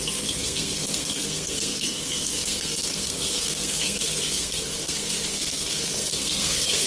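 Chicken kebab balls sizzling steadily in hot oil in a grill pan, with many small crackles and spits.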